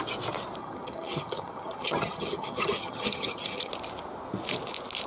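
Knife crunching and scraping through a large common carp's scales, flesh and backbone as the head is cut off, a run of short crunches with one sharp crack about two seconds in.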